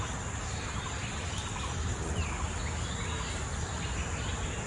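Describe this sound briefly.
Outdoor ambience.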